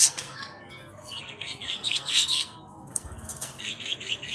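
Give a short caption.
Budgerigars chattering.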